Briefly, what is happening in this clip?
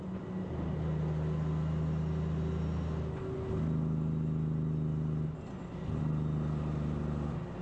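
Kenworth C509 truck's diesel engine running hard under a heavy load.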